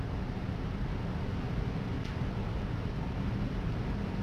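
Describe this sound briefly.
Steady low rumble and hiss on the Costa Concordia's bridge as picked up by its voyage data recorder (black box) microphone.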